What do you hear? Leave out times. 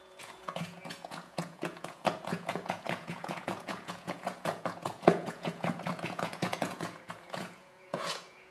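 A hand mixing thick, coarse adai batter in a metal bowl.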